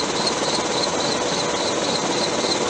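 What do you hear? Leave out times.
Steady engine and rotor drone of a helicopter, heard from aboard, with a fast even pulsing whine over a low rumble.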